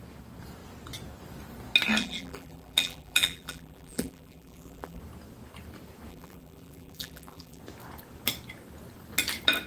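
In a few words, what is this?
cutlery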